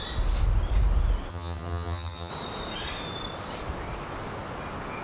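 Steady outdoor background noise with a low rumble that cuts off about a second in. Other birds chirp over it, with one held whistle lasting about a second around the middle.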